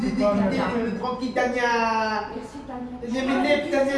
Brussels, Rue de Rome, at the library